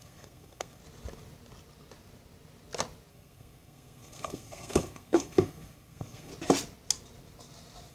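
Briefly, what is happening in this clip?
Small plastic toy bins being handled on a tabletop: scattered clicks, taps and rustling in short bursts.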